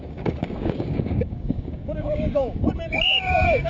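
Outdoor football practice: a few sharp knocks and taps early on, then players and coaches shouting, with one loud shout near the end.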